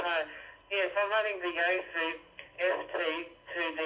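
Voice received over the W5 network radio's 70cm analogue FM receiver and played through its small speaker: continuous talk, thin and band-limited, coming in clearly.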